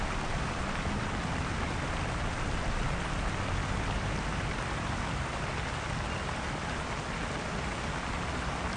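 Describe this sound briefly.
Busy city street traffic: a continuous wash of road noise over a deep engine rumble, swelling briefly several times as heavier vehicles pass.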